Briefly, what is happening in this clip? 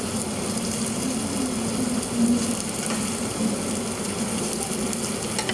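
Food sizzling as it fries in a stainless steel pot over a gas flame, stirred now and then with a spatula.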